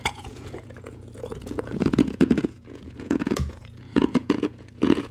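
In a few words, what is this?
ice chewing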